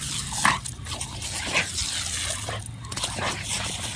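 A dog chewing and mouthing at something on the ground, with a few short crunching sounds, the clearest about a half and one and a half seconds in, over a faint steady background noise.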